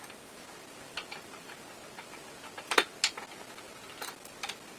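Scattered light metallic clicks and taps from hand tools and fasteners as the throat cover over the rope opening on a Demag P hoist's rope guide is taken off, with the sharpest pair of clicks about two and a half seconds in.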